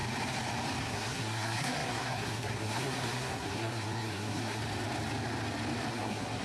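The Napier Railton's freshly rebuilt 24-litre Napier Lion W12 aero engine is running at low, steady revs as the car rolls slowly along. It makes a loud, deep, even note.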